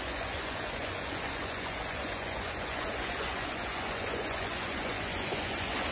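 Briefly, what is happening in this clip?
Shallow, fast-flowing river water rushing over and around rocks: a steady rush of moving water.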